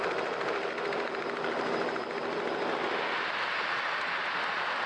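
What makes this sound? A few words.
jet engine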